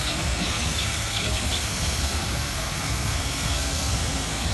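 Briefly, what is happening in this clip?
Outdoor ambience with a steady low rumble, typical of wind on the microphone.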